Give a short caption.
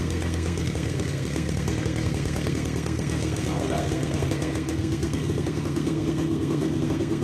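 Mitsubishi TL33 33cc two-stroke brush cutter engine starting on the recoil starter and idling steadily.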